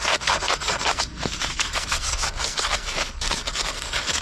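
Scrub Mommy sponge scrubbing a wet, soapy mountain-bike fork and the brake rotor and hub, a quick run of even back-and-forth rubbing strokes.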